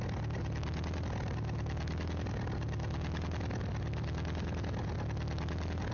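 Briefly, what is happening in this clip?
Soméca SOM 40 tractor engine running steadily at a constant speed, a loud even low note. It has just been started after standing unused for a year and is still blowing thick exhaust smoke.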